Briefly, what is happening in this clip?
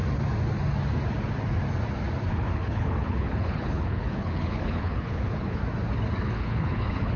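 Road traffic.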